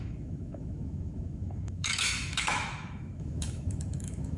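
Hard clicks and clacks from a Freemax Marvos X vape mod being handled as its 18650 battery and battery sleeve are fitted. A couple of sharp clacks come about two seconds in, then a run of small quick clicks near the end, over a steady low rumble.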